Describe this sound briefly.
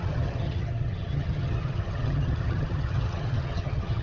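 Steady low drone of a fishing boat's engine running at trolling speed, mixed with wind and wave noise at sea.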